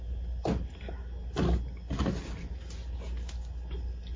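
Two sharp knocks about a second apart, the second the louder, then a softer knock and a few faint taps: a can of Crisco vegetable shortening being picked up off the kitchen counter and handled.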